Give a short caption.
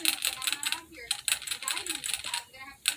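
A baby rabbit drinking from a hanging water bottle, its tongue working the ball valve in the metal sipper tube so that it clicks rapidly.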